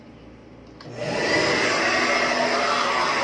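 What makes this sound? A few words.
hair dryer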